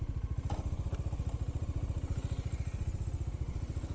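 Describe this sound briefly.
Bajaj Dominar 400's single-cylinder engine running at low speed as the motorcycle rolls slowly, a steady, rapid pulse of firing strokes.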